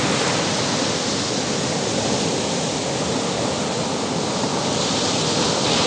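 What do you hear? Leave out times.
Ocean surf breaking on a sandy beach: a continuous rushing wash of water that swells louder as the bigger waves break and run up the sand.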